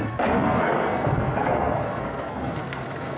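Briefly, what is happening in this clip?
A single explosion from armed clashes.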